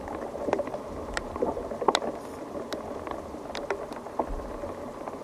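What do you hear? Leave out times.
Water lapping and gurgling against a fishing kayak's hull, with irregular sharp ticks and small knocks throughout.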